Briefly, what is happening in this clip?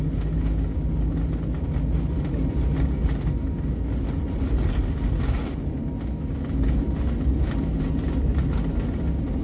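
Cabin sound of an Airbus A320neo on its takeoff roll, heard over the wing: the engines running at high power under a steady low rumble of the wheels on the runway, with a few brief thumps.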